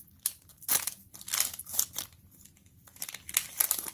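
Foil wrapper of a Mosaic NFL trading-card bonus pack crinkling and crackling in the hands as it is picked up and handled, along with the rustle of cards being set down, in a quick run of short irregular rustles.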